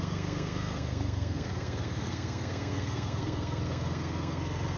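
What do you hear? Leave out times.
A small motor vehicle's engine running while riding along a road. Its note rises and falls with speed over steady road noise.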